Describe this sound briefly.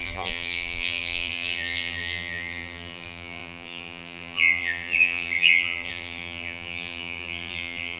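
Small birds chirping over and over in quick, high chirps.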